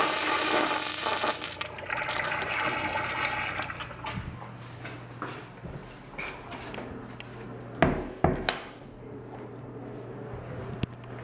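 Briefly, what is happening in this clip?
Two Mansfield wall urinals flushing one after the other through their chrome flush valves.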